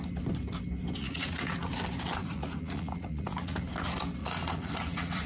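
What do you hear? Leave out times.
Paper banknotes rustling and being slid into a clear plastic binder pocket, with many small crinkles and light clicks as the bills and plastic sleeve are handled.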